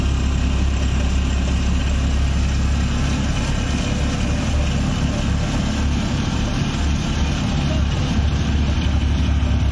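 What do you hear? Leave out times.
Motorcycle tricycle's small engine running steadily under way, heard from inside the sidecar, with a continuous low hum mixed with road and wind noise.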